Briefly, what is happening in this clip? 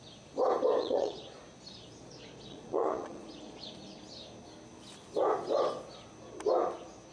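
A dog barking in four short bouts, about seven barks in all, over steady high chirping of small birds.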